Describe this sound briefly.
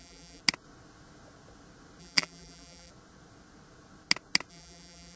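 Computer mouse button clicks.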